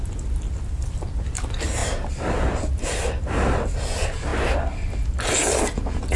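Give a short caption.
Close-miked chewing and slurping of glass noodles and kimchi from a bowl of soup, in scattered wet mouth sounds.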